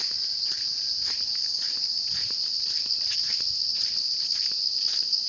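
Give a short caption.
Steady high-pitched drone of insects calling in the forest, with footsteps on a dirt path.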